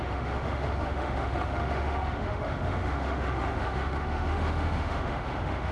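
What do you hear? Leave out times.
ERF EC14 lorry's diesel engine running at low revs as it slowly hauls a heavy loaded trailer.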